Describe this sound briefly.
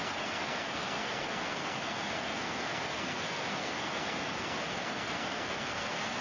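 The Merced River rushing through the rapids at Happy Isles, heard close as a steady, loud, unbroken wash of whitewater.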